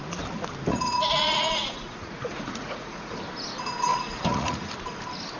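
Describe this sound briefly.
Bleating from the flock of sheep and goats.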